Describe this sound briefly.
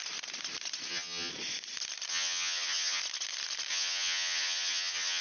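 Pegasus ground fountain firework spraying sparks with a loud, steady hiss and dense crackling.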